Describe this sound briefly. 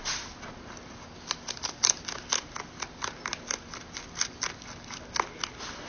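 A rabbit chewing fresh greens (parsley and lettuce leaf).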